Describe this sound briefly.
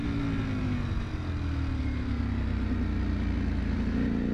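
2021 Ducati Panigale V4 SP's V4 engine, running a Stage 2 ECU flash, heard from on board while riding.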